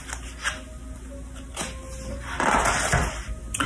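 Mostly near silence, with a faint paper rustle about two and a half seconds in: a picture book's page being turned.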